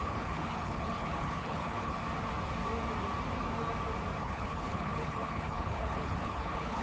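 Inside a rubber-tyred Alstom NS-16 metro car running between stations: a steady rumble from the running gear with a faint steady whine on top.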